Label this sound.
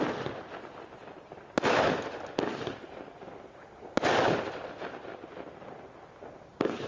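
fireworks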